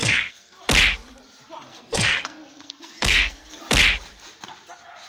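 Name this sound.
punches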